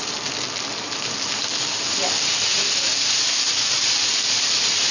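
Chicken wings sizzling on a hot flat-top griddle. About two seconds in, the sizzle swells into a loud steady hiss as Worcestershire sauce is poured over them and steams off the hot surface.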